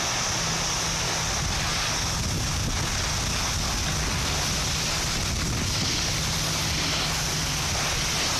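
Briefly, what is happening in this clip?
Steady rushing wind noise on the phone's microphone while moving down a ski slope, with a continuous hiss of snow.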